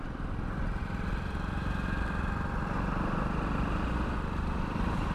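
Bajaj Platina 110 H-Gear motorcycle's single-cylinder four-stroke engine running steadily at cruising speed, heard from the rider's seat.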